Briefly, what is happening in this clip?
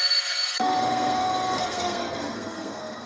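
Grizzly G0490 8-inch jointer running and cutting a board in several passes, with brighter bursts of cutting noise each time the knives bite.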